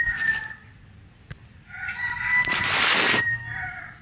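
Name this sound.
rooster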